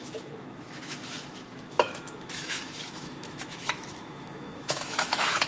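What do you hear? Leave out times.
A spoon stirring chunks of apple in a stainless steel mixing bowl, scraping and knocking against the metal sides in irregular strokes.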